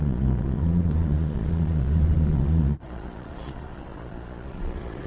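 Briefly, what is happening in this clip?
Car running on the road, heard from inside the cabin as a steady low rumble of engine and tyre noise.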